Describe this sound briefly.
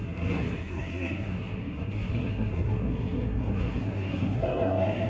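Cabin noise of a MAN Lion's City Efficient Hybrid bus under way: a steady low drivetrain and road rumble.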